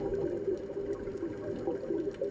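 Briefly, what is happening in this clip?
Underwater ambience picked up by a GoPro in its dive housing: a steady, dense low wash with gurgling water and faint steady hums above it.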